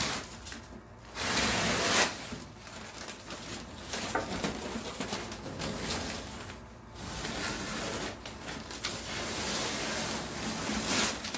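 Clear plastic sheeting crackling and rustling as it is peeled off a freshly fiberglassed epoxy deck panel and bunched up by hand. The noise comes in uneven swells.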